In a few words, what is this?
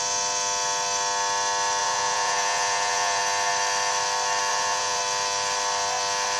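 lamp ballast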